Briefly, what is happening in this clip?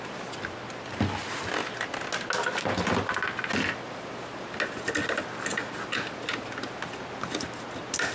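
Irregular sharp clicks and light knocks of hard plastic and metal laptop parts being handled, taken apart and set down on a work table, with small screwdrivers picked up and put down. This is a Lenovo ThinkPad E550 motherboard and its cooling fan assembly being disassembled.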